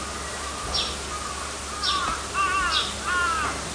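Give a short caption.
Birds calling.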